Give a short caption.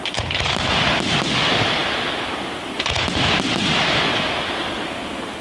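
Aerial firework shells bursting overhead in three quick clusters of sharp bangs.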